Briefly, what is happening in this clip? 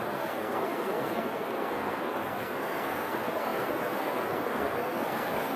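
Sea waves washing steadily against a breakwater of concrete blocks, with wind.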